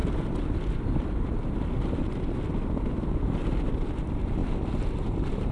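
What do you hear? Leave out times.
Wind rushing over the microphone of a moving motorcycle, with the steady drone of the bike, a Royal Enfield Himalayan, and its tyres underneath. The noise stays steady and deep throughout.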